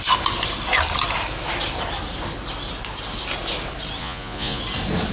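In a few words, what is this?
fork and jar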